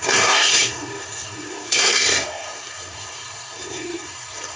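Aluminium pot lid lifted off a cooking pot with a short metal scrape, then a sharp clatter about two seconds in as it is set down beside the pot.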